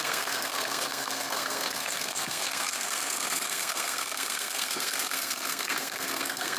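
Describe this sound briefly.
Small Lego electric motors running steadily, driving the car wash's worm-gear conveyor and rubber-band-driven brushes, a continuous whirr with a fast, fine rattle of plastic gears.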